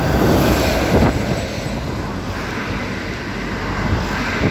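Wind buffeting the microphone over the low rumble of a freight train approaching in the distance behind an electric locomotive.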